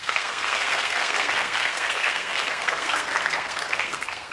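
Audience applauding: many hands clapping together, a dense steady patter that starts suddenly and dies down near the end.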